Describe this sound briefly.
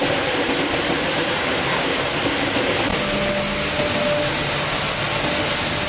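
Loud, steady din of flour-mill machinery running.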